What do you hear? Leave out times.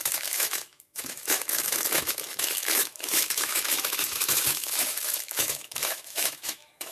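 Clear plastic sleeve crinkling and rustling as a rolled diamond painting canvas is handled and slid out of it, in irregular crackling strokes with a couple of short pauses.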